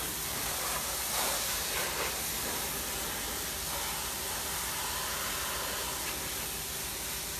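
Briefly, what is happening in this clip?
Street cleaner's high-pressure water hose spraying the pavement: a loud, steady hiss of the water jet with a low rumble underneath.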